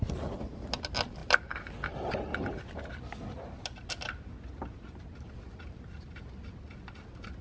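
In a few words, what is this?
bolts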